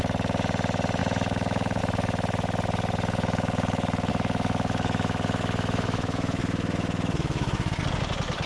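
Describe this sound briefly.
A 12.5 hp Tecumseh OHV single-cylinder engine on a riding mower runs steadily, back together after a head gasket replacement.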